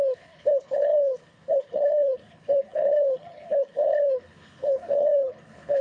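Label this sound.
dove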